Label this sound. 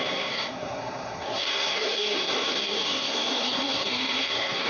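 wood lathe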